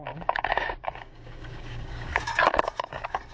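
Irregular clicking and scraping of hands and a tool working a waste-pipe fitting under an RV, loosening the holding-tank drain valve connection. It comes in two short spells, one at the start and one just before the end.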